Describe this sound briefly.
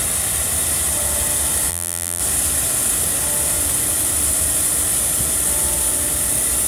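A steady high hiss over a low rumble of city noise.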